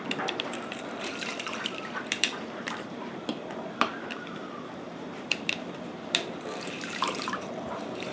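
Lime juice trickling and dripping into a plastic pitcher of water as limes are pressed in a plastic hand citrus squeezer, with a few sharp clicks as the squeezer is worked.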